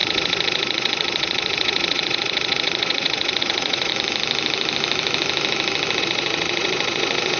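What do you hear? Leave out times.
Hand-built Graham TVR1A twin-cylinder model steam engine running steadily on steam from a hand-built boiler, a fast, even beat, on its first run on steam.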